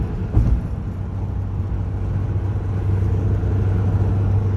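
Cabin noise of a Nissan Caravan 4x4 cruising at freeway speed: a steady low drone from its TD27 2.7-litre four-cylinder turbo-diesel and the road. There is one brief thump about half a second in.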